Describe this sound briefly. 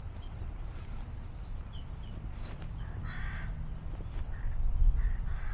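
Outdoor birdsong.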